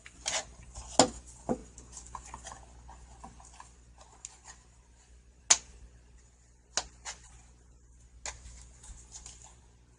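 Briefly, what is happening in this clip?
Clicks, knocks and rattles of hard plastic and metal parts being handled on a workbench. A homemade sander's housing and a sanding pad are picked up, set down and fitted.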